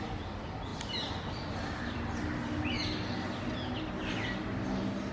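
Common myna calling: a run of short chirps and quick falling whistles, with a steady low hum underneath through the second half.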